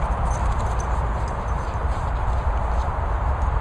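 Wind buffeting the microphone outdoors: a steady low rumble and hiss, with a few faint clicks.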